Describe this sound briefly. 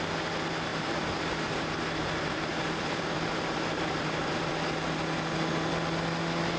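Motorcycle engine pulling at steady revs at speed, with loud wind rush on the microphone.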